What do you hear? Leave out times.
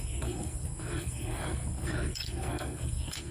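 Hand wrench working the oil drain hose fitting back on at the base of a standby generator engine: a steady run of small metallic clicks and rasps.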